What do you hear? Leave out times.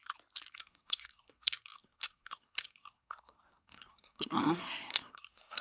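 Close-up crackling and rustling of hair being handled and pressed into place around a donut bun, a thick run of sharp little crackles throughout. A few longer rubbing sounds break in.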